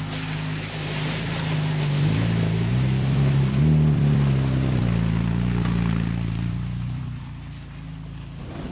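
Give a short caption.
A four-wheel drive's engine driving up a dirt forest track past the camera.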